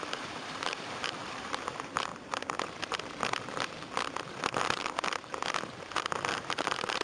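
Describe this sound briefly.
Dense, steady crackling and rattling of tyres rolling over a rough forest road, with the shaking camera picking up many small clicks.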